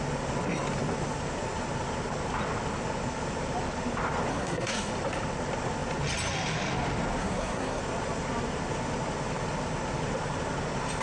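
Steam logging donkey working a log-loading line: a steady low mechanical run, with a loud hissing burst about five and a half seconds in and another near the end. The second burst comes with a rising engine note.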